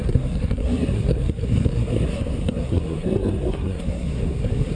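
Wind noise from the airflow of paraglider flight buffeting the camera's microphone: a loud, steady, low rushing rumble.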